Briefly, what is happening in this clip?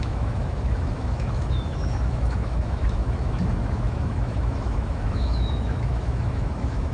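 Steady outdoor hiss and low rumble.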